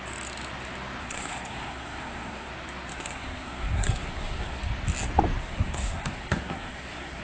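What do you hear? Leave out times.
Daiwa Regal LT1000D spinning reel being turned and worked by hand. Its mechanism gives short, high-pitched clicking rasps at irregular intervals.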